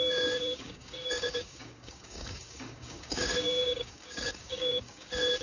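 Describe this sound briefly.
Automatic N95 mask-making machine running, its mechanisms clattering continuously.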